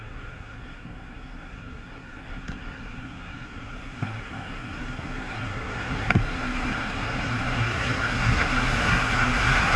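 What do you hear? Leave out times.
Sport motorcycle riding on the road.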